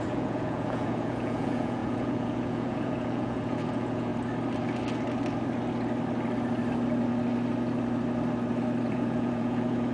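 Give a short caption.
Aquarium filter pump humming steadily, with water trickling and bubbling.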